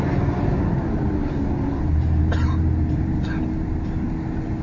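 Inside the cabin of a MAN A85 18.280 bus cruising on an expressway: its D0836 inline-six diesel drones steadily under road noise, the engine note dipping slightly about one and a half seconds in. Two sharp knocks or rattles sound about a second apart in the middle.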